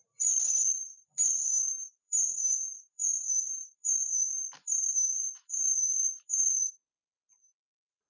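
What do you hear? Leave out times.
Audio feedback echo loop in a video call.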